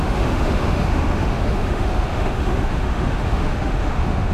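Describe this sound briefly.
Loud, steady wind and road noise of a KTM 390 Adventure motorcycle under way, with its single-cylinder engine running underneath.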